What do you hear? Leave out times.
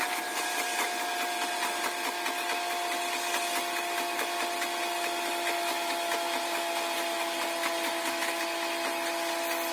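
KiHa 185 series diesel railcar's engine and drive, sped up sixfold so they sound high-pitched.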